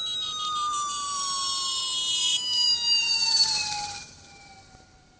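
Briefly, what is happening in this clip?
Police motorcycle siren.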